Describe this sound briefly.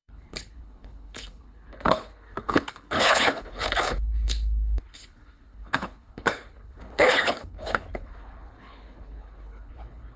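Close-miked handling of cosmetics packaging: a string of irregular sharp taps, clicks and scrapes as a drawer of a pink jewelry-box case, a cardboard box and clear plastic trays are opened and their contents lifted out.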